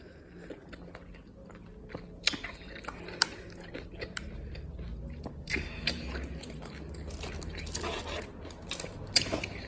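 Close-mic chewing and crunching of a chamoy pickle stuffed with Takis chips and Fruit Gushers gummies: scattered wet smacks and crunches, with a few sharper crunches about a third of the way in and again near the end.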